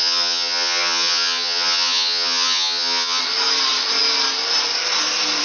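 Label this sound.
welder, angle grinder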